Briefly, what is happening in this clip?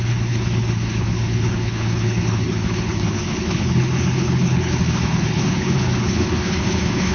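Off-road Jeep engines running at crawling speed, a steady low drone with slow, small shifts in pitch.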